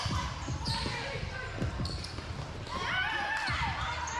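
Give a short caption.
Indoor volleyball rally in a large gym: the ball being struck and players' feet hitting the court, with repeated knocks, under girls' voices calling out across the court and echoing in the hall.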